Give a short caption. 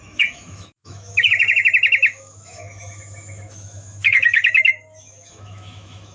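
Female yellow-vented bulbul giving its chattering mating call.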